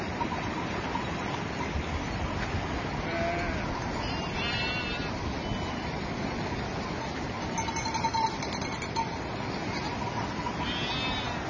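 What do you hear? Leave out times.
Shallow glacial river rushing steadily as a flock of sheep wades through it.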